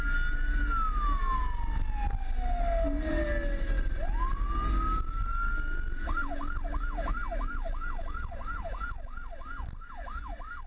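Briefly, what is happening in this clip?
Police motorcycle siren sounding a slow wail that rises, falls and rises again.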